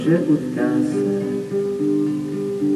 praha, museum of communism - muzeumssong